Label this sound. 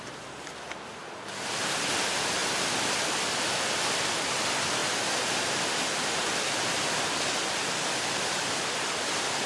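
river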